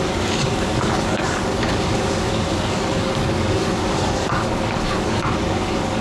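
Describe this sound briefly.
Sliced onions sizzling in soy sauce in a nonstick frying pan as they are stirred, with a few light taps of the utensil against the pan.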